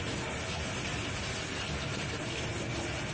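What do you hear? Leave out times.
Water running steadily into a bathtub, a continuous rushing hiss.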